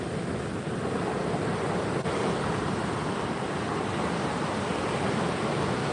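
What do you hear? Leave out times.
Fairly strong surf breaking and washing up a sandy beach, with wind blowing on the microphone.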